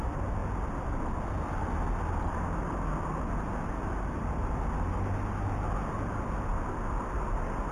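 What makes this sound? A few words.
road traffic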